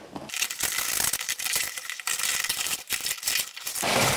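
Knife slitting the packing tape on a cardboard shipping box: a dense run of quick crackling rips, then the cardboard flaps being pulled open near the end.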